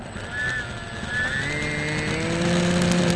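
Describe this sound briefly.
Onboard sound of a radio-controlled model airplane's motor droning, stepped down in pitch several times as the throttle is eased back on approach.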